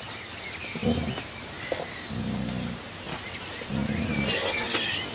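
Golden retrievers play-growling as a puppy tussles with an adult dog: three short, low growls, about a second and a half apart. Small birds chirp in the background.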